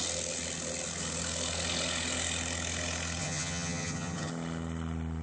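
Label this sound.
light aircraft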